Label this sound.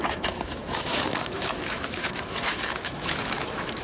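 aluminium foil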